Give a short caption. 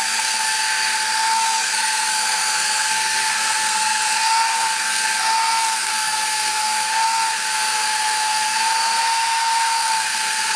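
Belt sander mounted upside down in a stand, running steadily with a whine that wavers slightly as a wooden hatchet handle is pressed against the belt.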